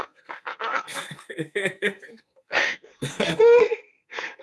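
Men laughing hard: short breathy bursts at first, then louder, higher-pitched laughs from about three seconds in.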